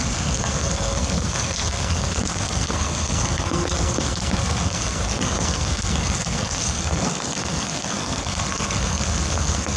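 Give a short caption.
Light rain and dripping water: scattered, irregular ticks of drops over a steady hiss, with a low rumble underneath.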